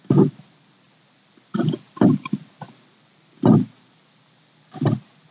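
Horsfield's tortoises mating, the male mounted on the female: short repeated sounds from the pair, five in all, about one every one and a half seconds.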